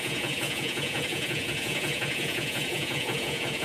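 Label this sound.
water spray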